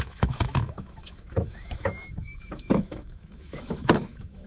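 Irregular sharp knocks and slaps around a small fishing boat, some close together and some about a second apart, over a low steady rumble. A faint high whistle comes about two seconds in.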